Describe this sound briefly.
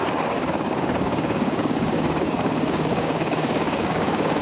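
UH-60 Black Hawk helicopter running close by: a steady rush of rotor and turbine noise.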